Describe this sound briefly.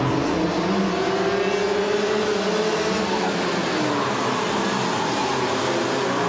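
Several two-stroke racing kart engines running hard on track, their pitches overlapping and rising and falling as the karts accelerate, brake and pass.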